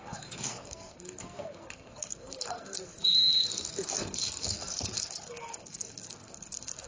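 A single short, high, steady whistle blast about three seconds in, over faint talk from the sideline crowd: a referee's whistle as the teams line up.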